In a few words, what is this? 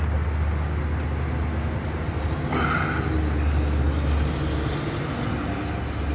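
car engine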